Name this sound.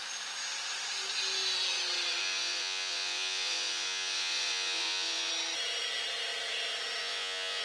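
angle grinder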